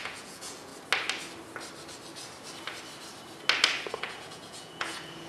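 Writing on a board: a series of irregular short scratching strokes.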